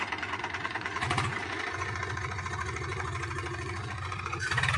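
Swaraj 735 tractor's three-cylinder diesel engine running with a steady low chugging beat while the tractor is reared up on its rear wheels. It grows louder near the end.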